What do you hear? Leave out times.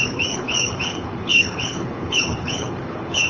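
Small bird chirping over and over.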